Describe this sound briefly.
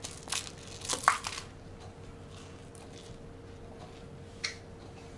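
A kitten playing on a wooden floor: scattered sharp taps and clicks of paws and claws with short scuffling rustles, over a faint steady hum.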